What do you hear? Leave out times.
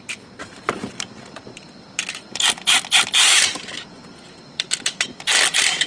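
Milwaukee cordless ratchet run in short bursts, running a nut down onto the fuse block's power stud, with scattered ratchet clicks between runs.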